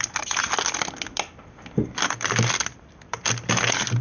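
Clear plastic bags around small gel polish bottles crinkling as they are handled, in irregular bursts with a few sharp clicks of the bottles knocking together.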